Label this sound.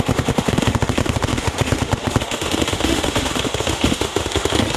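paintball marker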